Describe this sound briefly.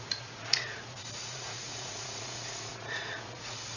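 Two bursts of steady, airy hiss.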